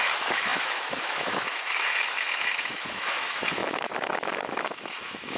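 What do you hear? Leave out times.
Skis scraping over icy, hard-packed snow on a downhill run: a loud, rasping noise full of short crackles that swells and fades, mixed with wind on the microphone.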